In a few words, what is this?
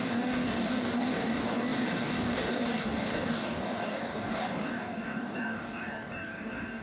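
freight train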